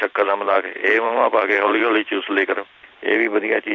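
Speech only: a person talking in Punjabi, thin-sounding as over a phone line, with a short pause about three seconds in.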